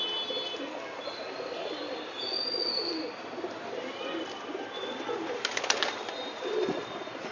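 A flock of male domestic pigeons cooing continuously, many birds at once. A short cluster of sharp clicks cuts through about five and a half seconds in.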